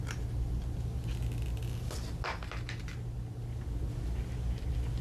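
The protective screen wrap being peeled off a new iPhone 15 Pro Max by its pull tab: a few short, sharp crackles, the loudest near the middle. A steady low hum runs underneath.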